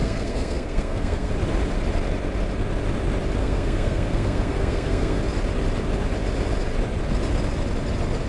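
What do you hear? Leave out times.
Bajaj Pulsar RS 200's single-cylinder engine accelerating.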